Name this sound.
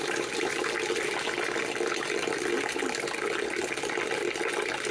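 water tap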